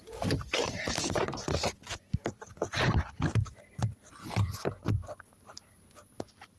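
Handling noise from a phone being moved about and covered by a hand: irregular rubbing, scraping and soft knocks on the microphone. It goes quieter about five and a half seconds in, with a brief hiss a second later, and the handling starts again near the end.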